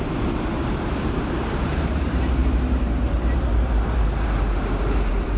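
Road traffic passing on a city street, a steady low rumble of engines and tyres that grows louder over the last few seconds as a bus draws near.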